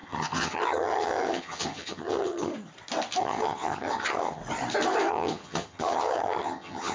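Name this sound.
dog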